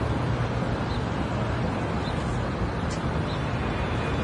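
Steady city street noise: a low, even traffic rumble with no distinct events standing out.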